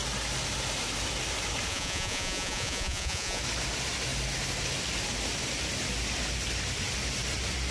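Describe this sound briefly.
Steady rushing hiss of water running from the pool's slides and artificial rock waterfall, over an uneven low rumble.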